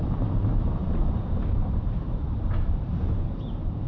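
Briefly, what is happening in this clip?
A car driving past close by on a cobblestone street.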